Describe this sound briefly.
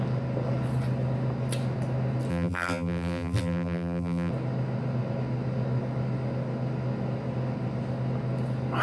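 Steady low room hum, with a few brief sharp noises.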